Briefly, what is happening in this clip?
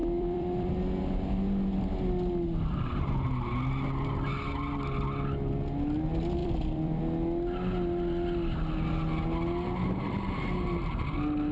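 Honda Civic heard from inside the cabin.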